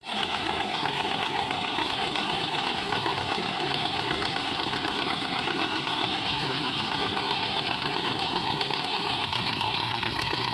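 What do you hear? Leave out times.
VST walk-behind power tiller's single-cylinder diesel engine running steadily under load with a knocking clatter while its rotary tines till dry soil.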